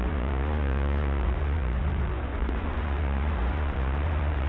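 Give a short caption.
Loud, steady electrical hum and hiss from the audio channel of an analog FPV video link.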